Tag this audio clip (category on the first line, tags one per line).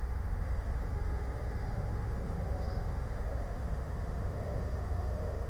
Soundscapes > Nature
raspberry-pi
nature
phenological-recording
soundscape
natural-soundscape
alice-holt-forest
meadow
field-recording